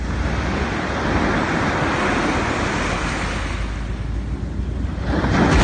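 Surf breaking on a sandy beach: a steady rushing wash of waves that swells and eases, then surges louder near the end as another wave breaks on the shore.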